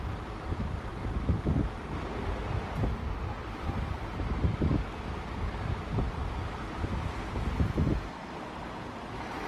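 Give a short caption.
Scania 94D fire truck's diesel engine running as the pumper pulls out and drives off.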